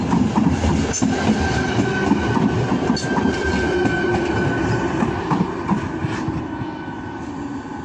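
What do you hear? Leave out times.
ČD class 471 CityElefant double-deck electric unit passing close by and pulling away, its wheels clacking over the rail joints.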